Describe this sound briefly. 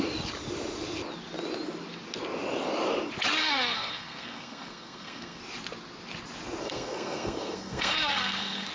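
Baitcasting reel casting and retrieving a chatterbait: a few short whirring runs of the spool that fall in pitch as it slows, with sharp clicks of the reel in between.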